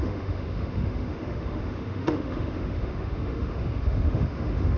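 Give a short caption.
Low, uneven rumble of a moving vehicle.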